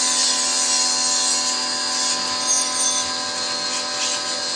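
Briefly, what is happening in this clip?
Pressure washer running steadily, its motor and pump giving a loud, even hum with the hiss of the water jet spraying onto a motorcycle.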